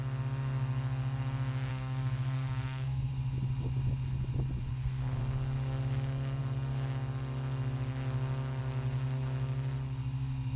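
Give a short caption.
A Q800 quadcopter's electric motors and propellers running at a steady hover, heard from its own onboard camera: a loud, even buzz with many stacked tones.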